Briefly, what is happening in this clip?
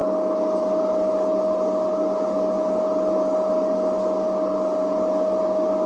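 Interior hum of a 3000/3100 class railcar upgraded to hybrid drive: a steady machine drone with a constant whine.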